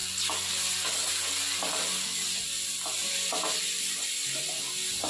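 Chopped vegetables sizzling in hot oil in an aluminium kadai while a wooden spatula stirs them, with a few light knocks and scrapes of the spatula against the pan.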